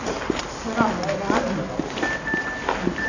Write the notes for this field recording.
walk at the Cemetery on the 2nd of November. Several people talking and walking on the gravel